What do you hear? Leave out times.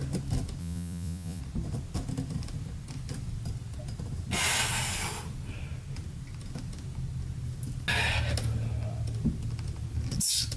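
A man breathing hard through a set of pull-ups on a closet clothes-rod bar, with four sharp exhales spread through the set. Faint small clicks are scattered between them.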